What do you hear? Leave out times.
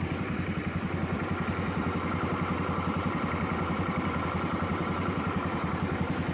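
Wheel Horse garden tractor's small engine running steadily, with a fast, even beat of firing pulses.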